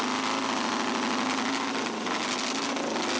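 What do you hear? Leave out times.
Racing motorcycle engines running in the paddock.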